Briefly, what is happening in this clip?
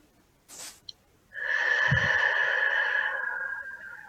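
A person taking slow, deep breaths.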